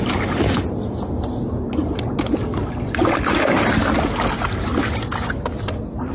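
A loud noisy burst from a cat scuffle cuts off abruptly at the start. Then water laps gently against a stone shore with a low, even outdoor noise and a few small clicks, and a brief louder sound about three seconds in.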